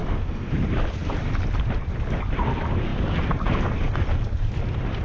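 Wind rumbling over the camera microphone during a mountain-bike descent on a trail, with scattered knocks and rattles from the bike and its tyres on the rough ground.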